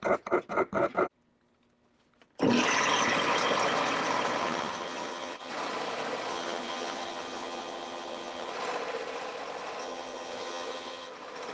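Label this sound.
belt sander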